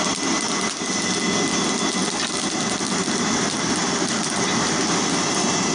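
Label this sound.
hammer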